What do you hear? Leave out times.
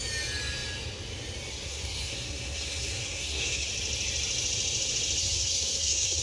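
Outdoor background with a steady low rumble.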